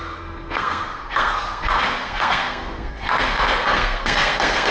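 A run of sharp taps and knocks, about two a second, each trailing off with a short echo.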